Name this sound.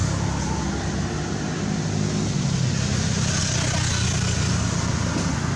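vehicle engine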